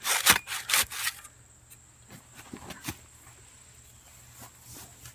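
A square shovel's blade jabbed repeatedly into concrete mix and soil packed around a pole in a post hole, making rapid gritty scraping strokes about four a second that stop about one and a half seconds in. After that only a faint steady high whine and a few small ticks remain.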